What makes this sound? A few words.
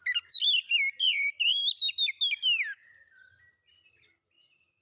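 magpie-robin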